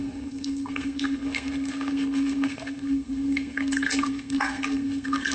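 Small wet clicks, drips and squishes of water and clay slip around a potter's wheel as the potter handles the wet clay. A steady low hum runs underneath.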